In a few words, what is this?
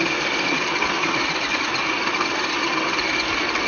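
RC car motor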